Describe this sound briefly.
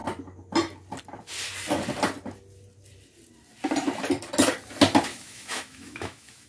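Metal hand tools clattering and clinking as they are rummaged through in a plastic tool tray, in irregular clusters of knocks with short pauses between.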